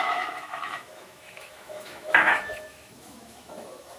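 Raw peanuts poured from a glass bowl into a kadhai, clattering onto the metal pan, which rings for about a second; a second short rattle with a brief ring comes about two seconds in.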